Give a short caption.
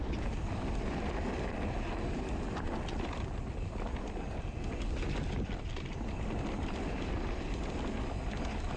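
Radon Deft electric mountain bike rolling down a dirt, leaf-covered forest trail: a steady low rumble of knobby tyres on the ground, with frequent small clicks and rattles from the bike over bumps.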